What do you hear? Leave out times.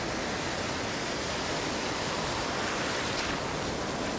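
Ocean surf breaking and washing in over the shallows, a steady loud rush of white water, with wind buffeting the microphone.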